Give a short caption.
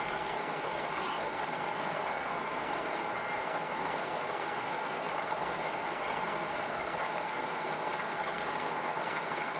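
1992 Shizuoka B-15V CNC vertical machining center running under power: a steady mechanical hum with several constant whining tones, unchanging in level.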